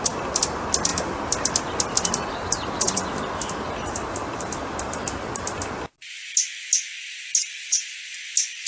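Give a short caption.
Hummingbird chip calls.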